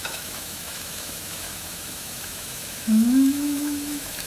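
Steady sizzling of food cooking on a tabletop grill plate over a portable gas stove. A brief click comes right at the start, and a short rising closed-mouth hum of enjoyment from the eater sounds about three seconds in.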